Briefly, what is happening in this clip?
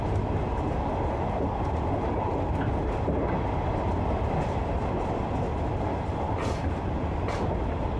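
Electric train running at speed, heard from inside the driving cab: a steady rumble of wheels on rails and running gear, with a few sharp clicks along the way.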